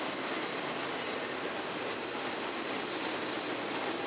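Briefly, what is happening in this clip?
Freight train cars rolling past: a steady noise of steel wheels on rail.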